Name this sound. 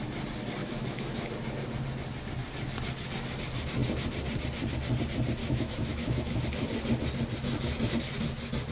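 pencil on paint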